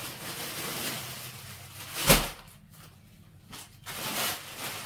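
Rustling of folded fabric and plastic wrapping being handled, with one sharp, loud thump a little over two seconds in.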